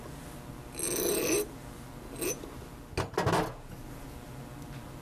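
Flat hand file rasping across a small silver bezel cup in two strokes of under a second each, taking off excess solder. A few light metallic clicks follow about three seconds in.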